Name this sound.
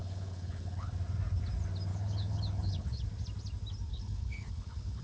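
engine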